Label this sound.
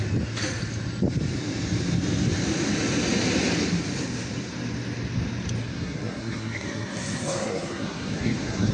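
garbage truck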